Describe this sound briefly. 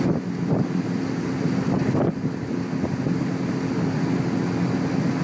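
Pontoon boat's motor running steadily under way, with wind buffeting the microphone.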